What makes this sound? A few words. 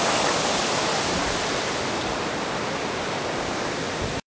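spillway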